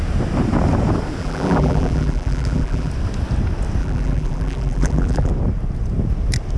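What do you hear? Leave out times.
Wind buffeting the camera microphone with a steady low rumble, over the wash of waves and surf.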